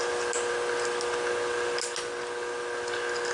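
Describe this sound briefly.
Lock pick working inside the cylinder of a Master Lock M736 puck lock under light tension: faint, irregular small metallic clicks and ticks as the pins are picked, over a steady faint hum.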